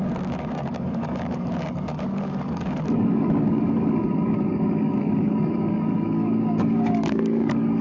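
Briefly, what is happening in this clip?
A rally car's engine running hard on an ice track, heard onboard over heavy road noise.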